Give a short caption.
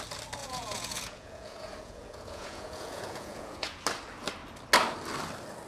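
Skateboards on concrete: wheels rolling, with many sharp pops and landing slaps, and trucks grinding along a concrete curb ledge.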